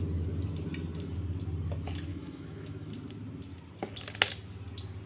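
Loose rose-cookie batter being stirred in a steel bowl: soft squishing with a few small clicks of the spoon against the bowl, the sharpest about four and a half seconds in. A low hum fades out over the first couple of seconds.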